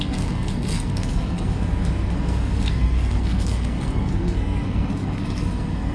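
Small plastic food packet crinkling and crackling in the fingers as it is pulled open, in scattered short clicks over a steady low hum.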